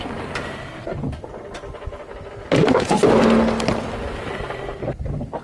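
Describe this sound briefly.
Car tyre rolling over full juice cartons on asphalt.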